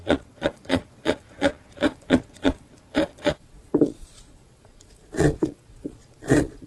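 A hand-held felting needle jabbing repeatedly through wool roving into a felt sheet, short sharp stabs at about three a second. The jabbing pauses for about a second and a half midway, then resumes with a couple more stabs.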